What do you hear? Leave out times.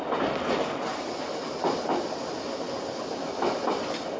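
Class 156 diesel multiple unit heard from inside the carriage while running.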